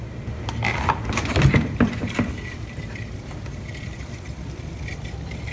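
Blizzard Box cooler's plastic latches and lid being undone and opened: a quick cluster of clicks and knocks with some rustling, lasting about two seconds, starting just under a second in.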